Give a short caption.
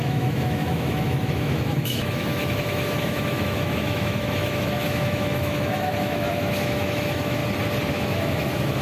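Steady mechanical din of glass bangle factory machinery, fans and furnaces running, with a steady motor hum through it.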